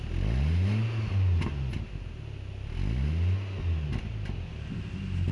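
Hummer H3's engine revved in short blips through an aftermarket exhaust muffler held in place for a sound test. The revs rise and fall about twice, with another blip starting near the end, and a few short cracks come as the revs drop.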